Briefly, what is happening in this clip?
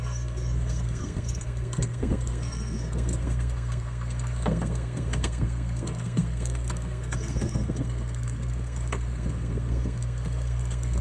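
Fishing boat's engine running steadily with a deep hum, under scattered metallic clinks and knocks from the fishing gear on deck.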